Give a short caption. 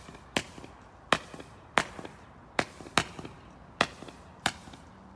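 Skycrafter Thermo Shock firework going off.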